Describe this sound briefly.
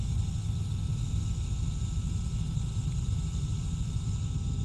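Small helicopter in flight, heard inside the cabin: a steady low rumble from the engine and rotor.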